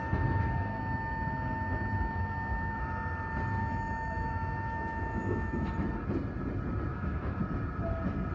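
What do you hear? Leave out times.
Tokyo Metro 03 series train running at speed, heard from inside the car: the steady whine of its chopper control, the 'violin chopper', over motor and wheel rumble with scattered rail-joint clicks.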